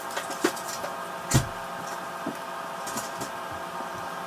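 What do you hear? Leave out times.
Baked chicken being shredded by hand on a plate: soft, squishy pulling and tearing of the meat with scattered light clicks.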